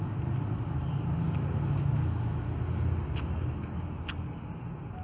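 Low steady rumble of background noise that swells about one and a half seconds in, with a few sharp clicks from cats eating out of plastic food containers.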